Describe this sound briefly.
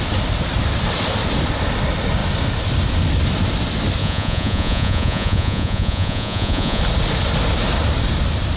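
Small sea waves breaking and washing up a beach, with wind buffeting the microphone as a low rumble.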